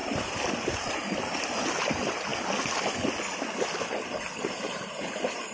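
Bullocks' hooves and cart wheels wading through a shallow stream: a steady run of irregular splashes and sloshing water.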